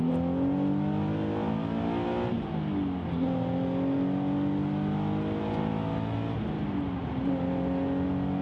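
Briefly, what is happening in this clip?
Nissan 370Z's V6 engine, heard from inside the cabin, accelerating through the gears.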